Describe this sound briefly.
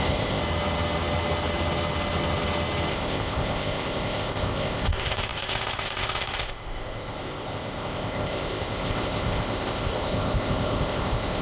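Inside the cabin of an NH90 transport helicopter in flight: the steady noise of its turbines and rotor with a high whine.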